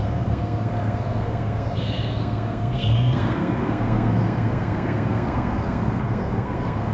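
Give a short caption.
Steady low hum of background noise with a faint thin tone, and a few short, faint high chirps scattered through it.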